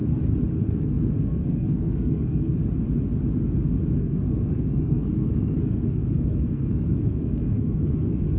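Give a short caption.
Steady, loud rumble of cabin noise inside an Airbus A330-300 in flight, the engine and airflow noise heard from a window seat over the wing.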